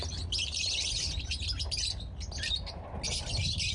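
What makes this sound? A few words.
lovebird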